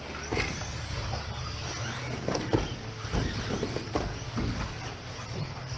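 Electric 1/10-scale RC cars racing on an indoor carpet track: a steady whir of motors and tyres, broken by several sharp knocks.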